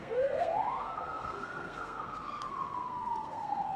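A siren wailing: one tone sweeps up quickly, holds near its top for a moment, then slowly falls away.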